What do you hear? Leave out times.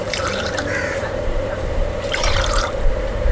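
Crows cawing a few times, short harsh calls, while glass tea tumblers clink as they are set out on a plastic tray. A steady hum runs underneath.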